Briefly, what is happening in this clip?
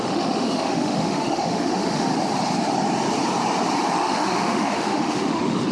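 Ocean surf breaking and washing up a sandy beach: a steady rushing noise that holds level throughout.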